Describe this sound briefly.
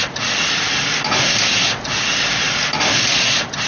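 NC-610A direct-to-garment T-shirt printer at work.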